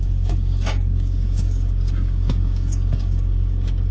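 Semi truck's diesel engine idling with a steady low hum heard inside the cab, with a handful of light clicks and clinks as a plastic jug is handled.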